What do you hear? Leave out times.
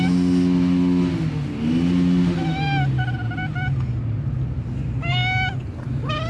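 Young tabby cat meowing again and again in short, high meows, some in quick pairs.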